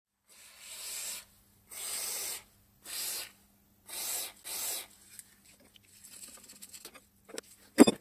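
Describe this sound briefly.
Five short hissing bursts in quick succession over a faint steady hum.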